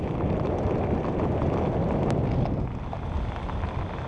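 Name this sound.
car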